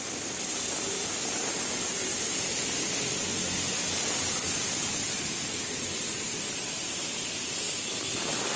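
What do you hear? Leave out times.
Heavy rain pouring steadily onto a street, with cars and auto-rickshaws swishing past on the wet road.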